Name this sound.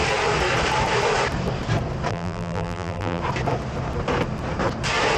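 sink sprayer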